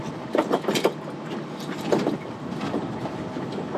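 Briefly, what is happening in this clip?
Mainsail being hoisted: sailcloth flapping and rattling with irregular knocks and clatters from the sail and its hardware, over a steady rush of wind.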